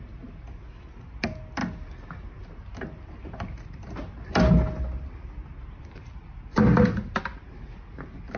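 Irregular clicks and clinks of steel needle-nose pliers gripping and working a hose clamp on a rubber fuel line. Two louder knocks come about four and six and a half seconds in, the first ringing briefly.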